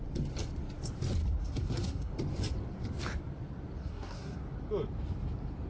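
Long-handled razor scraper blade pushed across window glass to peel off vinyl sheet lettering: a quick series of short scraping strokes that die away after about three seconds.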